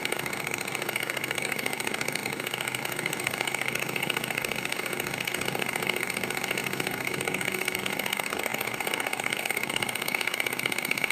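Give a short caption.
Model Stirling hot-air engine running steadily at speed: a fast, even mechanical rhythm from its spinning flywheel and pistons, with a bright ringing tone high in the sound.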